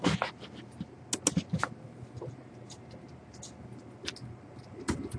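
Scattered light clicks and taps, in a small cluster about a second in and another near the end.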